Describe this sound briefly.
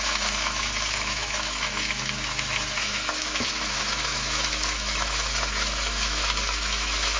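Chunks of meat and bone sizzling and crackling steadily as they brown in hot oil in a stainless steel pot, with a steady low hum underneath.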